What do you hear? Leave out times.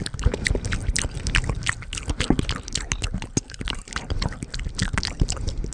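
ASMR mouth sounds made close to the microphone behind cupped hands: a dense, irregular run of wet clicks and smacks.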